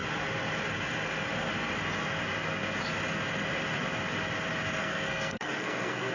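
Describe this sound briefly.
Steady electric motor hum and whir of kansa (bronze) thali foot-massage machines running, their motor-driven bronze plates turning under bare feet.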